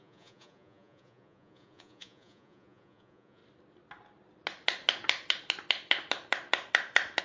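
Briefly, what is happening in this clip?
A knife striking the skin of a pomegranate half to knock the seeds out into a steel bowl.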